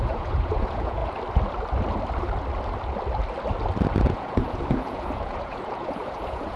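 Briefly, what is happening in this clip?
Shallow river water flowing steadily over gravel, with a few short low thumps.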